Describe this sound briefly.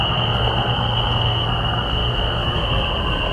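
A steady, high-pitched chorus of calling animals that runs unbroken, with a low hum beneath it.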